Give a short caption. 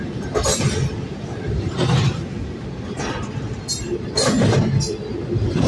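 Double-stack intermodal freight cars rolling past, steel wheels on rail with a low rumble and several sharp metallic clanks.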